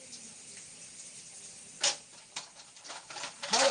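A steady faint hiss, then a sharp click about halfway through and a few softer knocks from small items being handled at a counter. A woman's voice starts just at the end.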